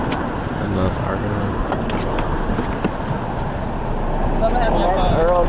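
Steady low rumble of a car rolling slowly, growing a little louder toward the end, with faint talking near the end.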